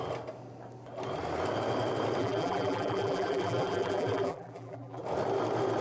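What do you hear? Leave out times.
Electric sewing machine stitching a quarter-inch seam through quilt fabric, its motor and needle running in steady spells.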